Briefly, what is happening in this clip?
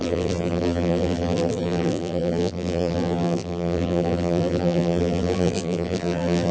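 Plastic packaging crinkling and rustling in the hands, in short crackles, over a loud, steady low rumble and murmur of background noise.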